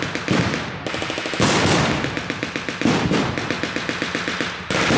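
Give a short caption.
Blank gunfire from rifles and machine guns in a staged battle. Quick bursts and single shots overlap throughout, with a few louder bangs standing out.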